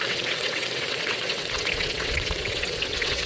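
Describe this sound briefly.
Olive oil sizzling in a pan of ajillo, a steady hiss with many small pops and crackles.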